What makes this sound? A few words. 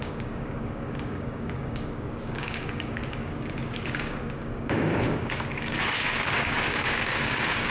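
piping bag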